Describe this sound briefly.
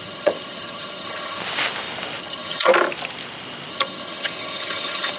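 A few sharp knocks and clicks of tools being handled against a wooden deck rail as a folding saw is readied to cut an axe handle.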